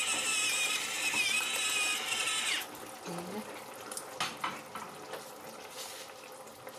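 Electric spice grinder over the pan, its small motor whining steadily with a slight wobble in pitch, then cutting off about two and a half seconds in. After that the sauce simmers softly, with a single sharp click a little later.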